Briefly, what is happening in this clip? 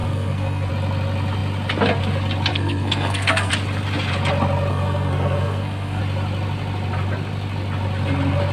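JCB backhoe loader's diesel engine running steadily while its backhoe digs and swings.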